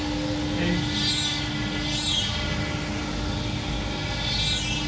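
CNC wood router running: a steady hum under a high, whining machine tone that rises and falls three times as the machine works.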